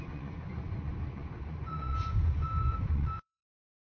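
Semi truck backing up: the diesel engine runs low and steady while a reversing alarm starts beeping about two seconds in, with three beeps on one high tone. The sound cuts off suddenly near the end.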